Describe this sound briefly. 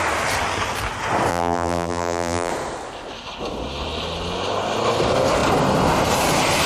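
A Subaru Outback Wilderness's 2.4-litre turbocharged flat-four engine and tyres working along a loose dirt and mud trail, mixed with heavy wind noise on the microphone.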